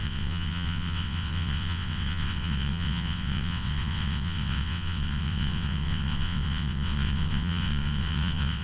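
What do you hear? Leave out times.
Ultralight aircraft's engine and propeller droning steadily, heard from inside the cabin with rushing air.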